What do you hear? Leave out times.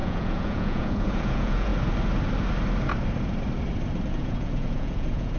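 A car driving through city traffic: steady engine and road rumble.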